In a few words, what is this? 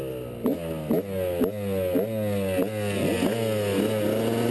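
dirt bike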